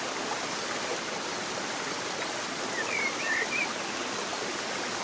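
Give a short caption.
Steady rushing of flowing water, like a stream.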